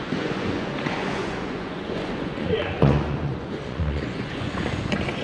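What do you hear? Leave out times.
Ice hockey play on an indoor rink: skate blades scraping the ice.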